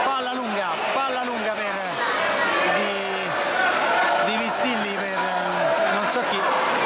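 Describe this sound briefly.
Overlapping shouts and chatter of players, coaches and spectators, echoing in an indoor pool hall.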